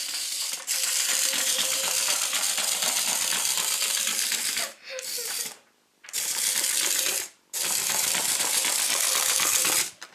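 Remote-controlled toy caterpillar crawling, its mechanism making a fast, steady clicking rattle that stops and starts again a few times.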